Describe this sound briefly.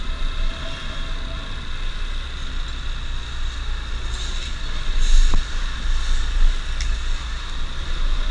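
Motorcycle riding along a street, its engine under a heavy rumble of wind on the mounted camera's microphone, which rises and falls unevenly.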